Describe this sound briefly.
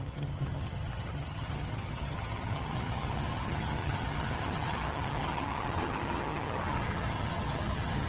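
Road traffic passing on a wet road.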